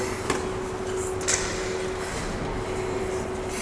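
Room tone with a steady hum that stops a little over halfway, a few short clicks near the start and a brief rustle about one and a half seconds in.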